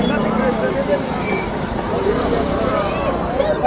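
Background chatter of several people talking at once, with a steady low rumble underneath.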